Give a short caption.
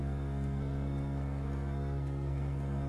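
Outboard motor running steadily at cruising speed, driving a loaded canoe across open water.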